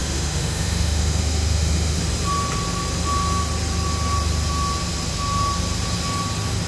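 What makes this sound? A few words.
machining center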